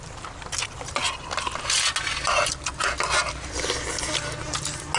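Metal spoons scraping and clicking against a stainless steel tray as food is scooped up, in many short, irregular strokes.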